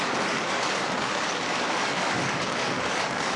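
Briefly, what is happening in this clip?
Many firecrackers and fireworks going off at once in a dense, unbroken crackle and bang that merges into one steady din, at an even loud level throughout.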